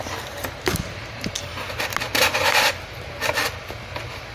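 A card scraping and rubbing against cardboard as it is pushed into the slot of a homemade cardboard vending machine, with a few sharp clicks and short scratchy bursts.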